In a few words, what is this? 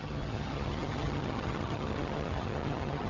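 ocean surf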